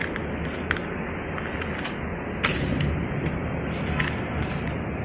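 Light crackling and rustling as half-dried raw-banana crackers are peeled off banana leaves and turned over by hand, with a few short sharp ticks, over a steady low background noise.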